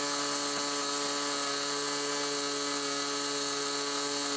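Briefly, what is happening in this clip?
Model airplane engine on a SIG Kadet LT-40 running on the ground during its break-in, steady on its freshly set needle valve.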